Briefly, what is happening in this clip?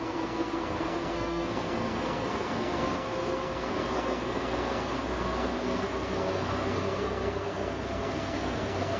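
CAF NS-07 rubber-tyred metro train running between stations, heard from inside the passenger car: a steady rumble of running noise with several faint steady tones over it.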